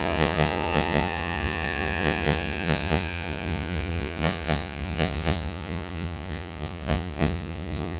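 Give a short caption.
Wheels of a JR Utsunomiya Line suburban electric train clacking over the rail joints as it runs into a station at low speed.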